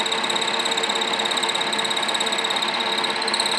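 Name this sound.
milling machine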